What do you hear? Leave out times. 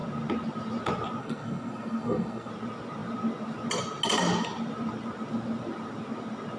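Dishes and a spoon handled on a table during a meal.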